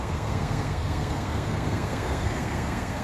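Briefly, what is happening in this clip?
Steady rush of road traffic, with wind on the microphone.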